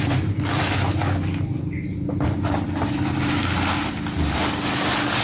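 Paper wrapping crinkling and rustling as it is torn and pulled off an air rifle's wooden stock, over a low steady hum.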